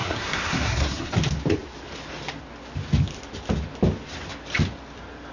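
A heavy electric scooter being wrestled out of its cardboard shipping box: cardboard scraping and rustling, then a series of about six dull thumps and knocks as the scooter bumps against the box and the floor.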